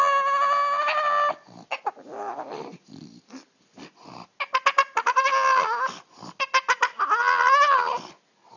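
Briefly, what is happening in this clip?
A dog vocalizing in a run of drawn-out whines and howl-like calls, some held steady and some wavering up and down, with short gaps between them.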